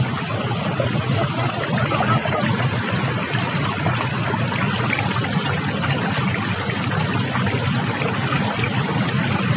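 Steady running water trickling in a garden pond.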